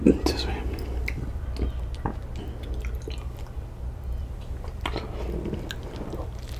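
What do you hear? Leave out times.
Close-up chewing of a mouthful of sushi burrito (nori-wrapped rice, raw fish and vegetables), with many small irregular mouth clicks and smacks. A steady low hum runs underneath.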